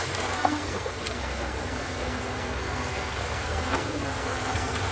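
Radio-controlled jet boat's motor running at a distance, a steady hum that wavers slightly in pitch, over the rush of water.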